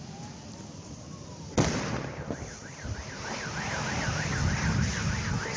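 A single sharp blast from the gas explosion, nearly two seconds in. A car alarm follows, warbling rapidly up and down about three times a second over a low rumbling roar of fire.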